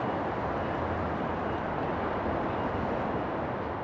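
Steady rush of outdoor traffic noise, fading out at the end.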